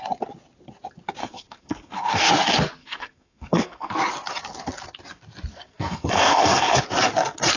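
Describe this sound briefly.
Plastic shrink-wrap crinkling and tearing as it is pulled off a sealed trading-card box, with cardboard flaps and foil card packs being handled.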